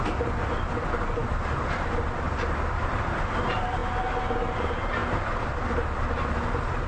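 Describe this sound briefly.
Seibu 8500 series Leo Liner, a rubber-tyred automated guideway train with Hitachi IGBT-VVVF drive, running along the line.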